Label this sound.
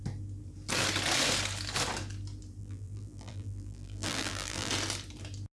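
plastic bag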